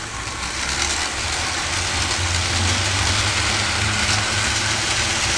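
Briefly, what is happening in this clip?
Model freight train running on layout track: the steady whir and rattle of many wheels on the rails, with a low hum from the locomotives' motors.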